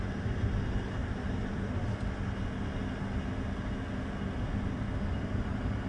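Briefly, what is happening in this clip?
Cabin noise of a Tata tourist bus cruising on a highway: engine and road noise make a steady low rumble with a constant hum.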